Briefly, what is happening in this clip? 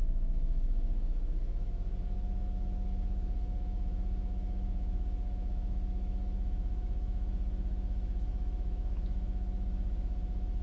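Small car's petrol engine at a fast idle of about 2000 rpm while warming up after a cold start, heard from inside the cabin.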